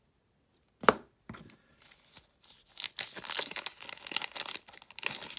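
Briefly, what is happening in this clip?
Thin plastic card sleeves and a plastic bag crinkling and rustling as a stack of trading cards is handled.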